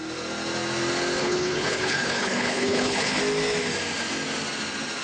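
HSV GTS's naturally aspirated 6.2-litre V8 running under load on a chassis dyno, its note rising slowly through a pull, then easing off about three and a half seconds in. It fades in at the start.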